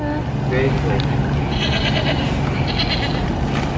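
A children's push-button animal sound book plays a recorded farm-animal call through its small speaker. The call is a wavering, pulsing sound lasting about a second and a half, near the middle.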